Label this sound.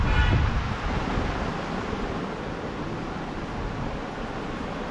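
wind noise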